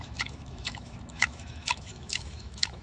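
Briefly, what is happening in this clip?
Pot-bellied pig eating pumpkin pie from a metal plate: chewing, with many short, sharp clicks coming irregularly throughout.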